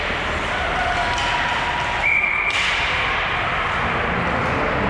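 Ice hockey play in an arena: a steady din of skates and sticks on the ice with a few knocks. A referee's whistle sounds once, briefly, a little over two seconds in, stopping play.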